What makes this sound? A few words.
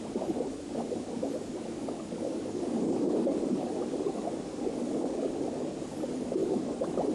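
sea waves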